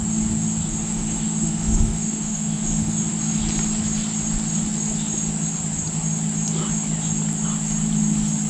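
Steady, high-pitched chorus of crickets or similar insects trilling in the forest, with a faint low hum underneath. A soft knock comes about one and a half seconds in.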